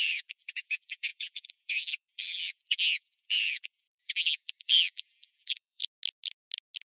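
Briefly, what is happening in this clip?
Swiftlet call recording played as a lure for a swiftlet house: dense, rapid twittering and chirping of many swiftlets, thin and high with no low end. It runs in long unbroken stretches at times and elsewhere in quick choppy bursts separated by short gaps.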